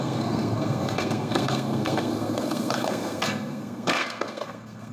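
Skateboard wheels rolling over concrete with a steady rumble and a few sharp clicks, then one loud crash about four seconds in as the skater comes off the board and falls onto the paving; the rolling dies away after it.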